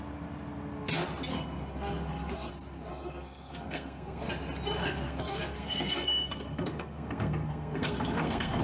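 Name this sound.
excavator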